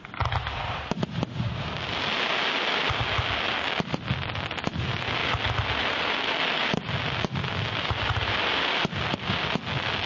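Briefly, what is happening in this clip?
Aerial fireworks display.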